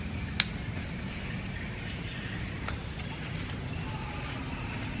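Outdoor ambience: a steady low rumble under a constant high whine, with a few short rising chirps and one sharp click about half a second in.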